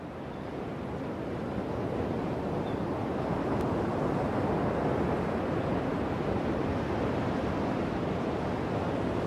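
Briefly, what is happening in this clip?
Ocean surf.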